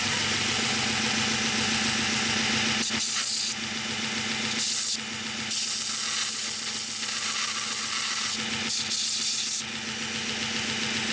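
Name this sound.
belt grinder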